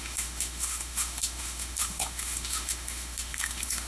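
A black Shiba Inu chewing a treat, with faint, irregular little crunches, about a dozen over a few seconds.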